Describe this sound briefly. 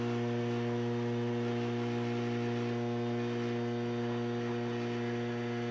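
TorqueCNC 9060 router's spindle running steadily as a 1/8-inch non-ferrous router bit mills brass sheet: a steady hum of several held tones that does not change in pitch.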